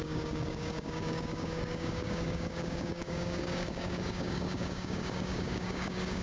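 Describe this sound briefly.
Yamaha motorcycle engine running at steady highway speed, heard from on the bike with wind rushing over the microphone.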